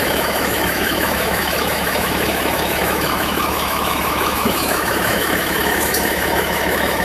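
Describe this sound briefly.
Truck engine idling steadily.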